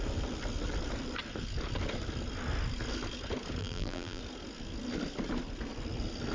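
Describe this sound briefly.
Steady rush of wind buffeting the camera microphone as a mountain bike rides fast down a dirt trail, with the tyres, chain and frame rattling. Scattered short knocks come from hitting rough ground.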